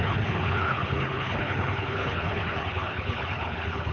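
A steady low background rumble with a hum in it, like a running motor, fading slightly across the few seconds.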